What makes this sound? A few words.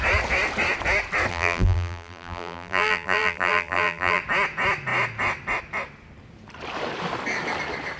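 duck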